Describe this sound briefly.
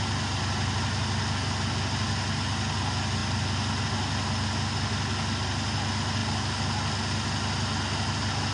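Carbureted car engine idling steadily, with no revving. This is the engine before its repair, in the high-RPM state the fault causes.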